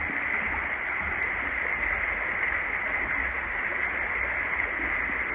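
Steady rushing of a creek flowing under a wooden footbridge, with a low uneven rumble underneath.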